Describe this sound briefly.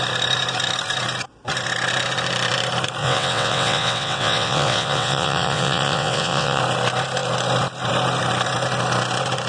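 Scroll saw running and cutting through a walnut bowl ring: a steady motor hum under the rasp of the reciprocating blade in the wood.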